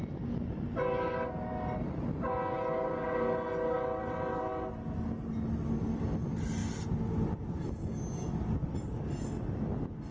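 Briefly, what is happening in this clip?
Freight train rolling past, with the steady rumble of hopper cars on the rails. The locomotive's air horn sounds a chord in one short blast.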